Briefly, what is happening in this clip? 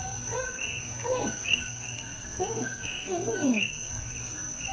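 A night chorus of coqui frogs, many short two-note chirps (a lower note.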